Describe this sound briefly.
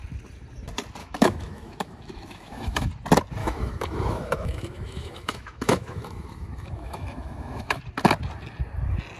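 Skateboard fitted with counterfeit trucks being kicked into flips on concrete.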